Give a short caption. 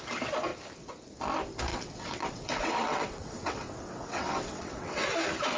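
Rattling, rustling and clicking in several uneven bouts as a fat-tyre electric bike is handled and wheeled out of the back of a van.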